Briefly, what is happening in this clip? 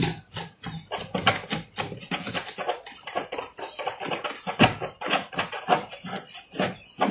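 Quick, irregular plastic clicks and taps as a float valve's plastic lock nut is threaded on by hand through the wall of a plastic storage tub.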